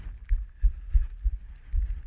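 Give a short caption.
Hiking boots crunching and sliding on loose scree in three uneven spells, with wind buffeting the microphone throughout.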